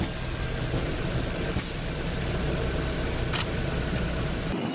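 Cessna Citation XLS business jet heard from inside the cockpit during its landing rollout with braking: a steady low rumble of the engines and the wheels on the runway. The rumble cuts off abruptly shortly before the end.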